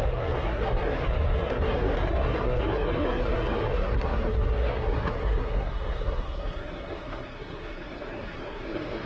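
Riding noise from a motorcycle under way: wind buffeting the microphone with engine and road noise under it. It eases off from about six and a half seconds in.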